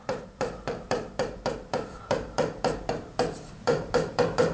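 A quick, even series of light sharp taps or clicks, about four a second.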